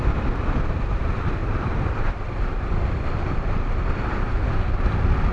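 A moving vehicle's engine and road noise, a steady low rumble, with wind rushing over the microphone.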